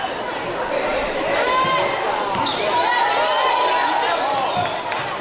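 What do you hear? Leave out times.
Basketball game heard in a reverberant gym: many overlapping voices of players and spectators calling out, with a few thumps of the ball bouncing on the hardwood floor.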